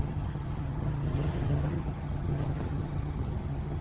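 Low, steady rumble of a car's interior while riding: road and engine noise heard from inside the cabin.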